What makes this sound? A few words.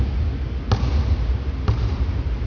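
basketball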